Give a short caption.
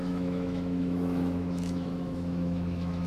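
Steady, unchanging machine hum with a low pitched drone, like a motor or fan unit running.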